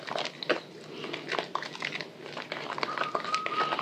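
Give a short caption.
Hands squeezing and kneading a soaked bar of white soap in thick lather: wet squishing with many small crackles and pops of bursting bubbles.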